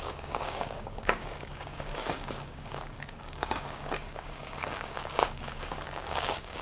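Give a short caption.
Plastic bubble wrap crinkling and crackling as a taped parcel is handled and torn open, with irregular sharp crackles throughout.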